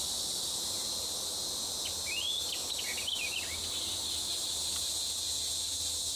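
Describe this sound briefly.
Steady high-pitched chorus of insects.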